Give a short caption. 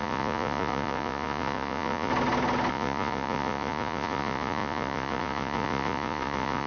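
Ford backhoe engine idling steadily while the freshly rebuilt outrigger hydraulic cylinder is worked with its lever. A few sharp clunks break through.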